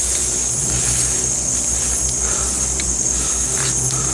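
A steady high-pitched chorus of crickets and other night insects, with footsteps through leafy undergrowth and a few sharp clicks, the clearest about four seconds in.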